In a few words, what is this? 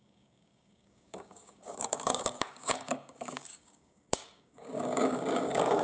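toy car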